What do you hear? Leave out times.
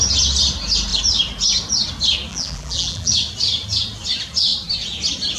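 Small birds chirping, a dense, unbroken run of short high chirps.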